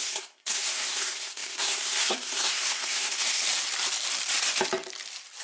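Thin plastic wrapping crinkling and rustling loudly as it is pulled off a camera lens hood by hand. It cuts off abruptly about half a second in, starts again, and dies down near the end.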